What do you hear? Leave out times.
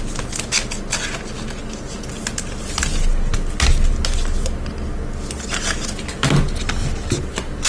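Hands opening football trading-card packs and boxes: wrapper crinkling and tearing.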